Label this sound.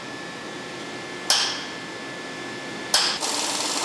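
impact wrench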